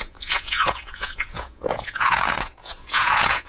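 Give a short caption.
Close-miked biting and chewing of hard colored ice: dense, irregular crunching and crackling that keeps up throughout, with louder clusters of crunches at several points.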